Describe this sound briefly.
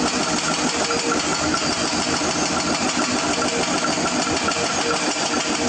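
Diesel engines of hydraulic excavators running steadily under load while digging broken rock.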